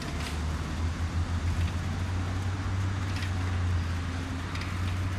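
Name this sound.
motor hum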